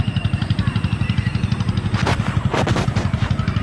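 A low, rapid, steady throb of a running motor in the background, with a few short clicks a little past the middle.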